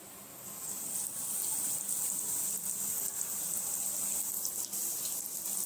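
Breadcrumb-coated fish fingers deep-frying in hot oil in a wok: a steady sizzle with many small crackles, swelling about a second in as a piece goes into the oil.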